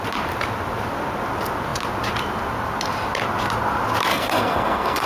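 Sharp smacks of a small rubber handball struck by hand and hitting the concrete wall and court, one-wall handball in play. Single smacks come every second or so, then a quicker cluster in the last two seconds, over a steady background hiss.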